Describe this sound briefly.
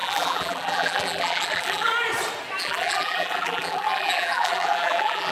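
A basketball bouncing on a gym's hardwood floor during a girls' high-school game, heard against steady voices from the crowd and cheerleaders.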